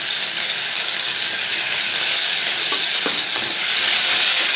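Ginger-garlic paste and cumin seeds sizzling in hot oil in a kadai, a steady hiss. Near the end a spatula stirs the paste with a few light knocks, and the sizzle grows louder.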